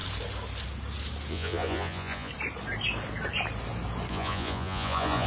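Shallow stream water trickling and sloshing around a man's legs as he wades and gropes through the grass along the bank by hand, with a few sharp splashes or rustles about two-thirds of the way through.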